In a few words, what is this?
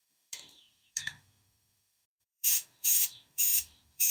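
spray can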